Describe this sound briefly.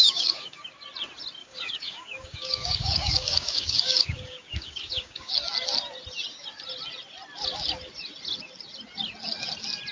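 Eagle chick calling.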